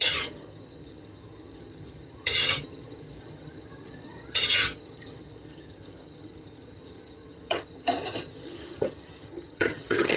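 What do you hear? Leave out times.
A steel spoon clinks and scrapes now and then against a kadhai of heating ghee.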